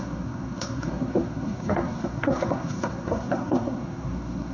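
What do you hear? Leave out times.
Light clicks and taps of small plastic and metal parts: a drone gimbal's housing, circuit board and tiny screws being handled and fitted into place. They come scattered.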